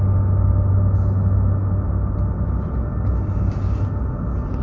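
Steady machinery hum in an industrial hall: a strong low drone with faint higher steady tones over an even mechanical noise.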